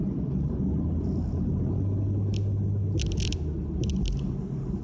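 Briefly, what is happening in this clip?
Nissan Fuga 350GT's 3.5-litre V6 and one-off quad-outlet exhaust droning steadily while driving, heard from inside the cabin.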